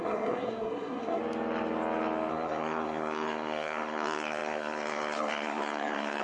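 North American SNJ-5 Texan in aerobatic flight: its nine-cylinder Pratt & Whitney R-1340 Wasp radial engine and propeller drone steadily, growing louder toward the middle with a raspy edge, while the pitch slowly falls.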